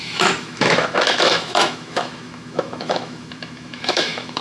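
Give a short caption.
Small plastic packs and cases being handled and set down on a wooden workbench.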